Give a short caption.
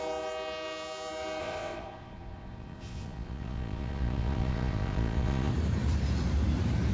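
Freight diesel locomotive's multi-chime air horn blowing a grade-crossing signal as it passes.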